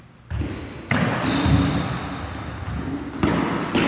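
Rubber dodgeballs thudding and bouncing on a hardwood gym court during play, in a loud jumble of noise that starts suddenly about half a second in, with a few sharp knocks.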